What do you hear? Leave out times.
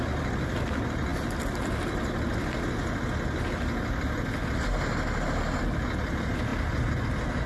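The engine of a 1992 Ford F700 bucket truck runs steadily, powering the hydraulic aerial boom as it is lowered.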